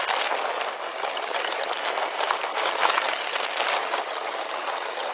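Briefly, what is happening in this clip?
Strong wind buffeting the microphone: a dense, crackling rush of noise that rises and falls unevenly in gusts.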